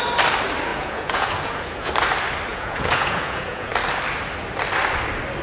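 Seven sharp smacks, evenly spaced a little under a second apart, each echoing in a large hall.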